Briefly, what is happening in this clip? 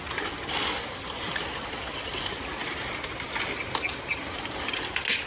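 Dry branches and twigs snapping and cracking, with leaves rustling, as a person climbs over a pile of fallen trees.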